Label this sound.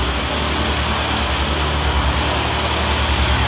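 traffic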